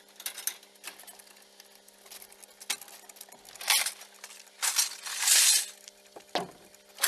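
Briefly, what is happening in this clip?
Scrap sheet steel and appliance panels clanking and clattering irregularly as they are unloaded from a pickup truck bed, with a steady low hum underneath.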